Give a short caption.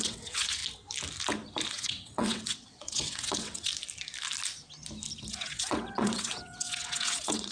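Silicone spatula mixing raw ground beef in a ceramic bowl.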